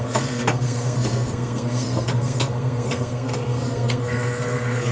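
A steady low hum under a scatter of light clicks and taps, about a dozen irregular ones, as small things are handled close by.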